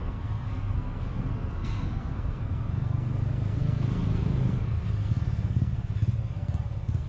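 A motorbike engine running steadily close by, a low throbbing rumble that gets louder about halfway through.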